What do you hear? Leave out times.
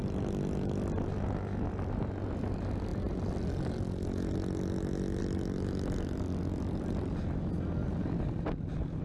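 Small single-cylinder minibike engine running under way, mixed with wind on the microphone. Its pitch rises and falls with the throttle a few times.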